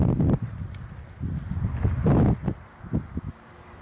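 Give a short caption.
Wind buffeting the camera microphone in loud, irregular low rumbling gusts, with faint voices of a group of people underneath.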